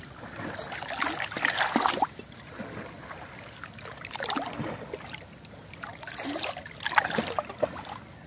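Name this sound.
water lapping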